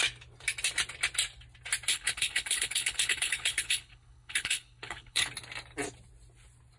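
Ratcheting PVC pipe cutter clicking as it is worked through plastic pipe: runs of rapid clicks, about seven a second, in several bursts that stop about five and a half seconds in.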